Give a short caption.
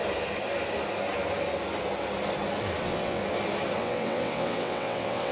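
Electric mixer grinder with a steel jar running steadily at speed, grinding soaked rice and dal into dosa batter.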